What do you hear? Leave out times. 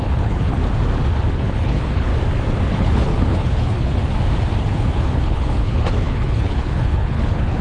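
Car on the move.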